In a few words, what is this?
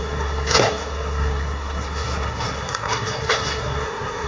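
door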